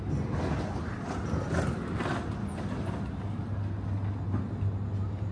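Street ambience: a steady low mechanical hum, with a louder rush of noise swelling and passing between about half a second and two seconds in.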